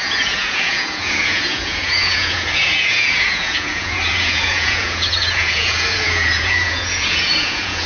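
A flock of wading birds calling: many short, high chattering calls overlapping one another, over a steady low hum.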